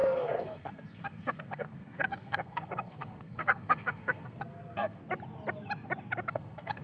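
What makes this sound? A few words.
rooster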